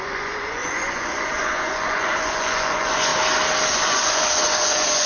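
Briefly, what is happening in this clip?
Electric ducted fan of a 90 mm Freewing F-22 Raptor model jet on 8S power spooling up for takeoff.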